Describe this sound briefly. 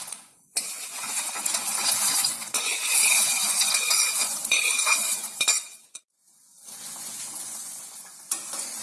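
Masala-coated groundnuts sizzling as they deep-fry in hot groundnut oil, with a metal slotted spatula stirring and clinking against the metal pan. The frying sound comes in several stretches that cut off abruptly.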